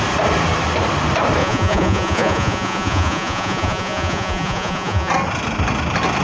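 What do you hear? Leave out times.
Car engine running in gear, spinning a jacked-up front wheel.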